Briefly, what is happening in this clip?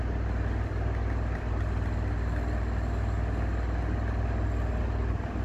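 Sunny box fan switched on with a click.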